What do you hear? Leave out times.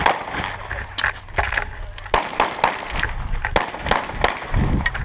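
Rapid pistol shots in quick strings.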